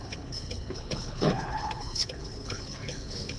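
Steady low hum from inside a car's cabin, with a regular ticking a little over two ticks a second. A single sharp thump about one and a half seconds in, followed by a brief ringing tone.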